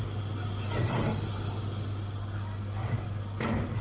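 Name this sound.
gas stove igniter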